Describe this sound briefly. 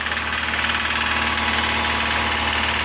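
2005 Subaru Impreza 2.5RS flat-four engine running with a rod knock, caused by a worn number-one connecting-rod bearing that a teardown later confirmed.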